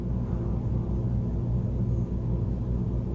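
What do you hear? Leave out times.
Room tone: a steady low hum with no distinct events.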